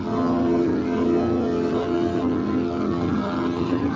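Dirt bike engine running under way at a fairly steady speed, its pitch rising and falling gently with the throttle.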